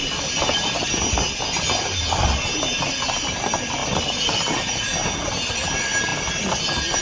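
Several ridden horses walking on an asphalt street, their hooves clip-clopping in an irregular overlapping patter, over a steady background hiss.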